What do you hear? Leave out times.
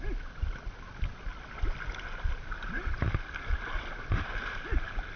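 River water lapping and sloshing at the waterline right at the microphone, with irregular low thumps and small gurgles.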